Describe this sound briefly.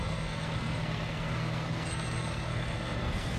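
Diesel engines of fire trucks running as they roll slowly past, a steady low drone.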